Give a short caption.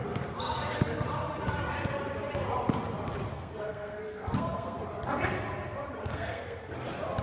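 A basketball bouncing now and then during a pickup game, with players' voices calling in the background.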